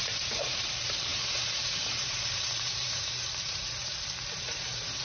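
Chopped onion sizzling steadily in hot ghee in a stainless steel pan, the tempering of cumin and mustard seeds, stirred with a wooden spatula.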